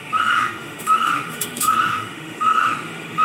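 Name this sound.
bird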